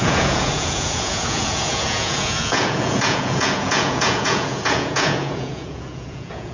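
Hammer striking a stainless steel frame eight times, about three blows a second, each with a bright metallic ring. A steady hiss comes before the blows and stops when they start.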